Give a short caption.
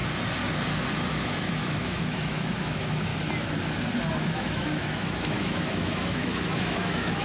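A steady, unbroken low engine hum with the chatter of a crowd.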